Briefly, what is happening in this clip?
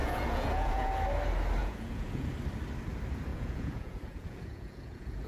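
Street noise among a crowd and standing vehicles, with two short held tones and a heavy low rumble.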